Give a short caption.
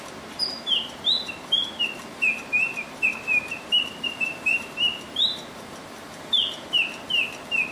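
German singing bird automaton's bellows-driven whistle piping mechanical birdsong: phrases of quick chirped whistle notes that rise and fall, with short pauses between phrases.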